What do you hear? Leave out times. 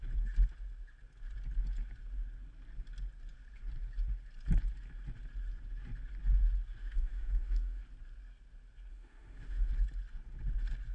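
Mountain bike descending fast on a rough dirt downhill trail: wind buffets the microphone as a heavy, uneven rumble.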